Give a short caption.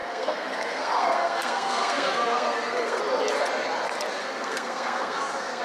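Indistinct chatter of many voices in a restaurant dining room, going on steadily, with a few faint clinks.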